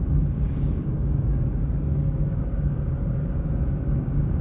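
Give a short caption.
Car cabin noise while driving: a steady low road-and-engine rumble with a constant hum.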